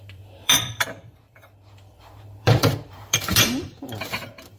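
Glass bowls and ceramic ramekins being handled and set down on a cabinet shelf: sharp clinks and knocks, two about a second in and a cluster near the middle.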